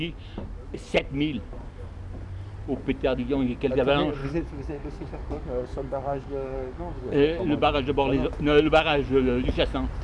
Lyon, Quai Raoul Carrie
On a dock near the Saone River, an old man telling how he came to Lyon.
France, 6 July 2011, 18:19